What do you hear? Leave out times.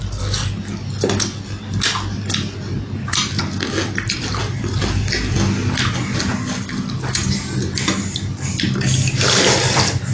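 A hand mixing and scooping pakhala, cooked rice soaked in water, in a steel bowl: wet splashing and dripping, with short sharp smacks and clicks of eating throughout.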